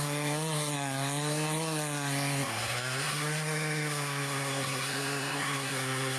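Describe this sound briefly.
Two-stroke chainsaw cross-cutting through a standing round-timber post.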